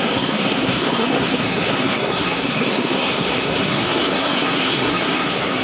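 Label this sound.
helicopter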